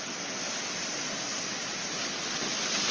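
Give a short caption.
Ocean waves breaking against a rock jetty and washing over the boulders in a steady rush of surf.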